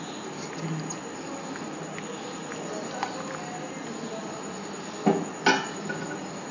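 A steady high-pitched insect trill, with a few light clicks of a metal spoon against the pan as it stirs simmering milk; the clearest two clicks come about five seconds in.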